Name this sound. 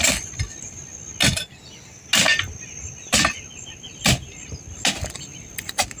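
hoeing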